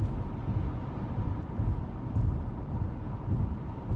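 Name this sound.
car interior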